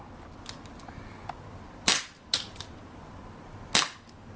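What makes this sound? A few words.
airsoft revolver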